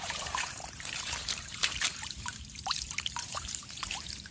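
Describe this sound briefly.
Water splashing and pouring off a mesh fish trap as it is lifted out of a running ditch.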